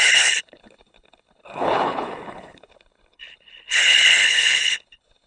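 Diver breathing on scuba through a regulator in an OTS Guardian full face mask: two inhalations, each a loud hiss with a thin whistle as the demand valve delivers air. Between them comes one exhalation, a lower, softer rush of air and bubbles through the exhaust.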